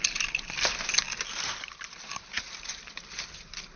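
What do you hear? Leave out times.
Dry twigs and dead leaves crackling and snapping in a string of short, sharp crackles as tangled dry brush is handled.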